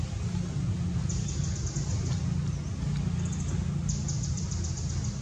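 Outdoor ambience: a steady low rumble with several bursts of high, fast-pulsing trills, the longest about two-thirds of the way through.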